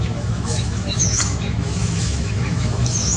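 A short, high-pitched animal chirp, repeated at an even spacing of about two seconds: once about a second in, and again near the end. Faint clicks and a steady low rumble run underneath.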